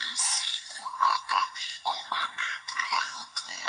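Indistinct voices of people talking, unclear and broken up, that the recogniser could not turn into words.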